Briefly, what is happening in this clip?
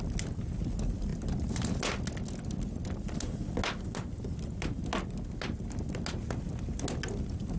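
Wood logs burning in a fireplace: a steady low rumble of flame under irregular sharp crackles and pops.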